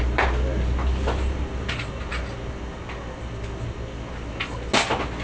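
Scattered light clicks and taps of small items being handled on a counter, the loudest about four and a half seconds in, over a low steady hum.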